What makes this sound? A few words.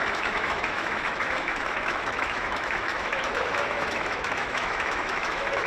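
applause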